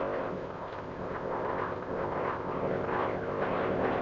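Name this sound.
aircraft engine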